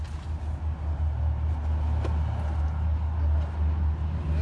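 A steady low mechanical hum, like a running vehicle engine, with a few sharp clicks from a swivel seat's metal fittings being handled, once at the start and once about two seconds in.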